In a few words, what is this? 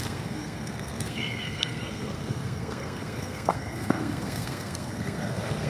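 bird call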